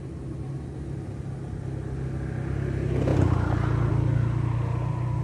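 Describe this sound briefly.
A motor vehicle passing unseen.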